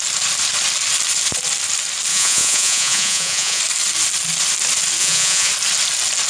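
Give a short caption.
Sliced onions sizzling in hot oil in a non-stick pan while being stirred with a spatula, fried until light golden.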